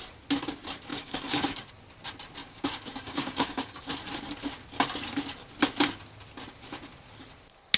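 Objects being handled: an irregular run of light knocks, taps and rustles, ending with a single sharp click.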